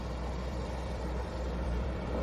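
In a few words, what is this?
backhoe loader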